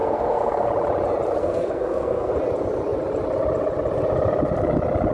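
Sendaren, the bowed hummers strung on the tops of kites, droning steadily in the wind. The drone is a loud, buzzing, wavering tone, with an irregular low rumble underneath.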